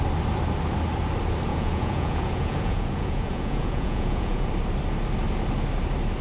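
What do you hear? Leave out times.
Cessna 172's propeller and piston engine droning steadily, heard from inside the cabin during a descent to land.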